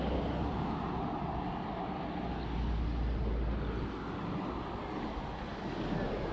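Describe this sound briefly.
Wind rushing over the microphone of a cyclist's camera while riding along a road, with motor traffic going by.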